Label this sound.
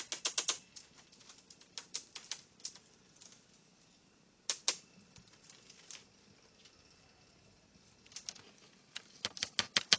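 tapping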